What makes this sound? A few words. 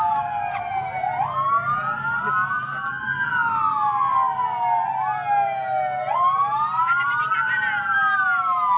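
siren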